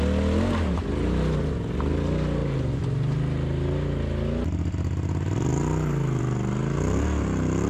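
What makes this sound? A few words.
UTV engine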